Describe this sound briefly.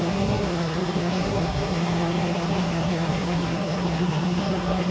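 DJI Phantom 2 quadcopter's electric motors and propellers whining steadily, heard up close from the camera mounted on the drone.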